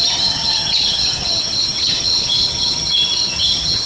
Zhonggua Rd., Puli Township 南投縣 - Insects and Bird sounds
Insects sounds, Bird sounds
Zoom H2n MS+ XY
13 July, ~05:00